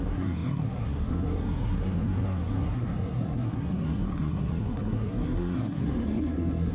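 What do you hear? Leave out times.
Husqvarna 300 two-stroke dirt bike engine heard close up from the rider's helmet, revving up and falling back again and again as it is ridden through the gears on a rough trail.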